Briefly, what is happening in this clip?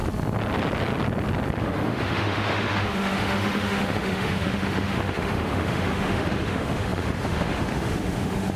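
DJI quadcopter drone's motors and propellers buzzing steadily overhead, the hum shifting slightly in pitch now and then as it manoeuvres, with wind noise on the microphone.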